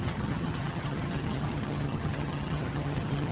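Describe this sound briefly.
Wind buffeting the microphone.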